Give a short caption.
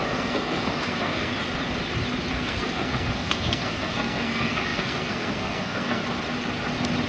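Riverside outdoor ambience: a steady low engine hum that fades in and out over a background wash of noise.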